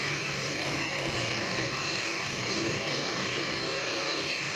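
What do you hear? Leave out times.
Bosch benchtop drill press running, a long drill bit boring deep into a block of wood.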